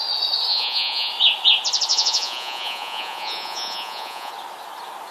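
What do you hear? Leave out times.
Small songbirds chirping and calling.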